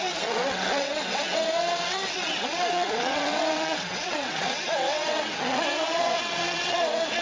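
Several nitro-powered 1/8-scale RC trucks and buggies racing, their small glow-fuel engines revving up and falling away again and again as they accelerate and brake around the track, the engine notes overlapping.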